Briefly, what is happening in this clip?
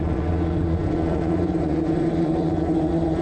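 DJI Flame Wheel F550 hexacopter's electric motors and propellers whirring in flight, heard close up from a camera mounted on the craft.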